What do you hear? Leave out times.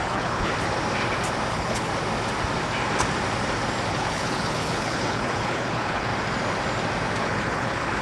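Steady rushing noise of distant engines at an airport, with a faint low hum and a few light clicks.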